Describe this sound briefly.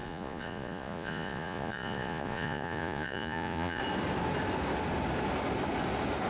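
Train passing close by: cars rolling over the rails with a steady clatter and thin high tones of wheel squeal.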